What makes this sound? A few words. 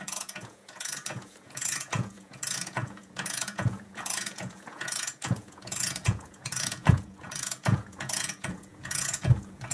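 ratchet wrench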